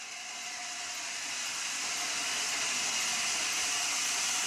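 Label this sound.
steam locomotive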